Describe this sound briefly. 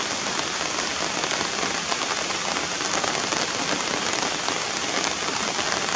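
Steady rain falling on wet ground and puddles, an even hiss of drops that does not let up.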